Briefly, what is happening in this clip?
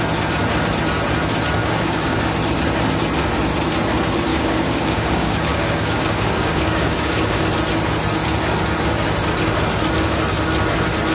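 Heidelberg GTO 52 offset printing press running at speed, with numbering heads turning on the cylinder: a steady mechanical whir with a regular rapid clatter.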